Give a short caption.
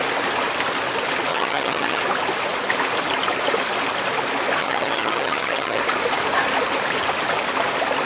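Small, shallow creek flowing over a stony bed: steady running water.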